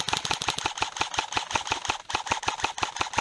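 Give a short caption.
Airsoft rifle firing on full auto: long runs of rapid, evenly spaced sharp clicks.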